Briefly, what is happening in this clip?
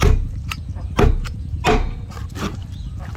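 Meat cleaver chopping a raw duck into pieces on a wooden chopping board: irregular sharp chops, some in quick runs of three or four.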